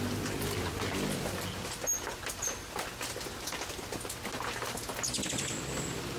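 Hummingbirds calling around a nectar feeder: scattered sharp chip notes and clicks, a quick chattering run of ticks about five and a half seconds in, and thin, very high squeaks near the end.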